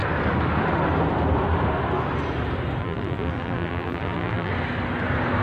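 Steady low engine rumble, swelling and easing a little, with a faint hum beneath it.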